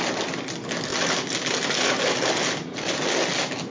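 Cardboard cereal box being torn open and its plastic inner bag pulled apart, a dense crinkling rustle throughout.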